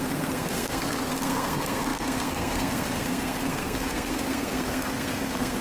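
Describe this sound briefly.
Steady rain falling, with individual drops ticking sharply close by. A faint low steady hum sits underneath.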